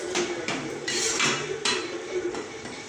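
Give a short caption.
Perforated steel ladle scraping and knocking against a metal kadai while stirring chicken pieces and tomatoes, with several sharp clinks spread through the stirring.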